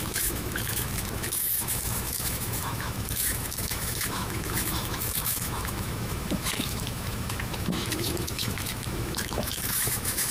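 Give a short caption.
Yorkshire terrier biting and chewing a raw apple: a long run of short, irregular crunches of crisp apple flesh.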